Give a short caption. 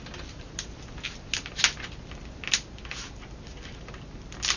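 Plastic Holz port ring being pressed by hand into the hole of a bass drum head, giving irregular sharp clicks and crackles as the ring and the drumhead film flex under the pressure.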